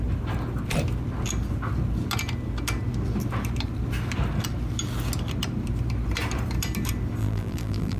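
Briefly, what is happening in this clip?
Scattered light metallic clicks and ticks of a thin open-end wrench working the pushrod adjuster and lock nut on a Harley-Davidson Shovelhead engine, over a low steady hum.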